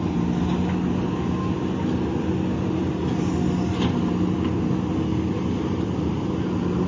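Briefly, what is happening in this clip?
Diesel engine of a JCB backhoe loader running steadily under load while the backhoe digs mud, with occasional short knocks.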